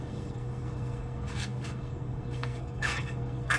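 Cloth rubbed by hand over a wooden platter, with short scuffs and handling knocks, the two loudest near the end, over a steady low hum.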